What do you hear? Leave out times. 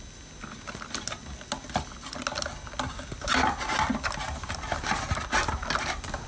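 Hands handling a plastic action figure: irregular light clicks, taps and scratchy rustles.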